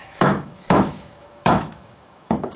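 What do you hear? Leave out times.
Hammer blows on a wooden block to knock it loose. A few light taps come first.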